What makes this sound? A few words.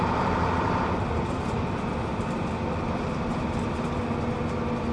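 bus engine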